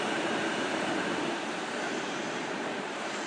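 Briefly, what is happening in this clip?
Class 43 HST diesel power car pulling out under power.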